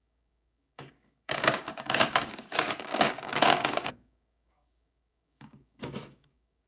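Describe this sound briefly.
Clear plastic storage drawers sliding in their plastic frame: a click.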